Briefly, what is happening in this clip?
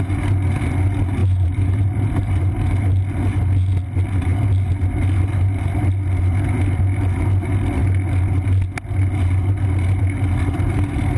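Steady, loud low rumble of riding noise picked up by a seat-post-mounted GoPro Hero 2 on a moving bicycle: wind over the camera and road vibration through the seat post.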